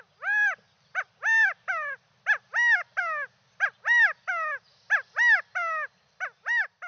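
Repeated animal calls: clear pitched notes that rise and fall, in a three-note group (a short note, a longer arched note, then a falling note) repeated about every second and a half, six times over.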